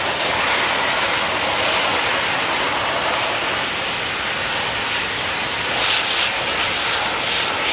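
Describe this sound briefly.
Steam locomotive venting steam from its open cylinder cocks in a steady hiss as it pulls slowly away.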